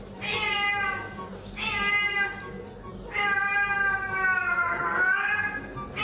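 Domestic cat meowing loudly and insistently, about five drawn-out meows in a row, the longest in the middle lasting nearly two seconds and bending in pitch.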